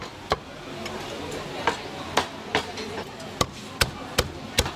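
Meat cleaver chopping barbecued pork on a cutting board: sharp, uneven chops about two a second.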